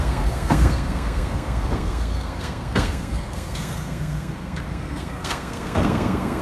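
An R142 subway train pulling out of an elevated station, its low rumble fading as it goes, with a few sharp wheel clicks over the rail joints.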